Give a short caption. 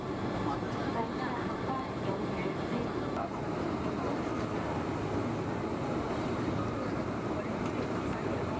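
Cabin noise aboard a Boeing 747 taxiing after landing: a steady rumble from the jet engines and airframe.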